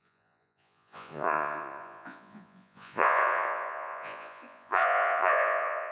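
Black Labrador retriever barking three times, about two seconds apart, each loud bark trailing off slowly.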